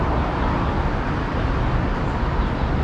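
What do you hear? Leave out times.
Street traffic: a steady low rumble of passing vehicles.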